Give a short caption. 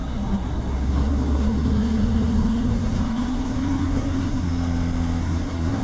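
BMW R 1250 GS HP's boxer-twin engine running under way, heard from the bike itself, over wind noise.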